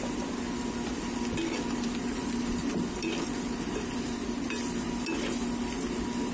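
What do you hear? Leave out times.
Oil sizzling steadily as sticks of plantain deep-fry in a small wok on a portable gas stove. A metal ladle stirs them, clinking sharply against the pan a few times.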